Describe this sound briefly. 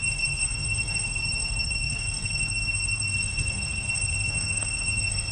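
Steady, unbroken high-pitched insect drone, cicadas, over a low rumble, with a few faint ticks.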